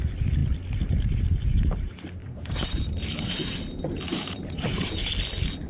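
Drag of a Daiwa Certate 2500R spinning reel buzzing in repeated runs of uneven length, starting about two and a half seconds in, as a hooked small bluefin tuna pulls line off the spool. Before that there is a low rumble.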